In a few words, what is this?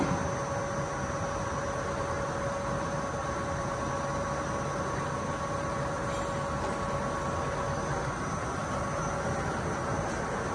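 machine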